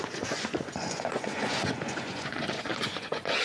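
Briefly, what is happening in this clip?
Cardboard boxes and packaging handled on a desk.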